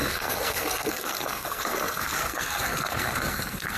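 A hooked fish splashing at the surface close to the bank as it is reeled in: a string of small, irregular splashes.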